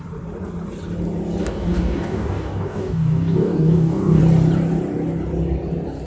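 Hyundai Starex diesel engine running with a steady low rumble, growing louder about halfway through and then settling back.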